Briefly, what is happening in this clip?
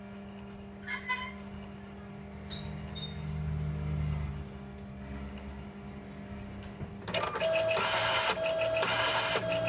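Polaroid P800 ID card printer running its cleaning cycle. First a low motor hum with a few faint clicks.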